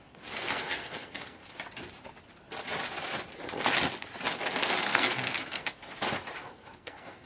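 Cloth rustling as a folded suit set is moved, then the crinkling of a clear plastic package of suit material being handled, loudest about three and a half to five seconds in.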